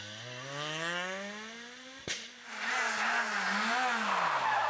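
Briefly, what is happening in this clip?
Rally car engines run hard, one pass after another: the revs climb through the gears and drop sharply at each shift and on braking. The sound jumps abruptly from one car to the next several times.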